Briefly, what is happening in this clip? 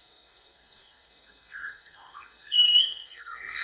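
Insects buzzing in a steady, high-pitched, pulsing drone, with a bird singing two runs of quick, loud chirps.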